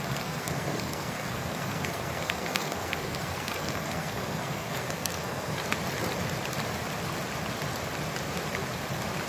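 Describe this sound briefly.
Light rain falling on forest leaves: a steady hiss with scattered faint ticks of single drops.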